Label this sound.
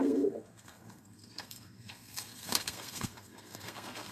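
pigeon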